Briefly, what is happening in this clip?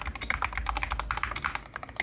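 Fast, steady touch-typing on a succession of mechanical keyboards fitted with ABS doubleshot SA-profile keycaps, among them a GMMK Compact with lubed Kailh Box Red switches.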